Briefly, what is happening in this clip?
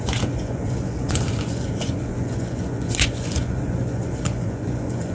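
Tarot cards being handled and flicked through in the hands: soft sliding with a few short clicks.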